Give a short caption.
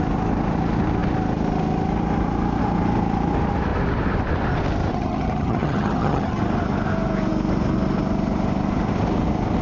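Go-kart engine running flat out on track, its pitch dipping and climbing as the throttle comes off and on through the corners.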